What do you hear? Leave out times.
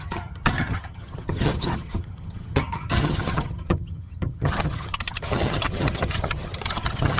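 Rubbish being rummaged through by hand in a plastic wheelie bin: paper bags and plastic wrapping crinkling and rustling, with plastic bottles and cans knocking together in a steady run of small clatters.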